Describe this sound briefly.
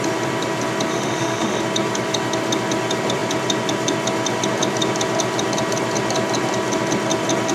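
Metal lathe turning down a welded steel bush hog shaft on a slow power feed.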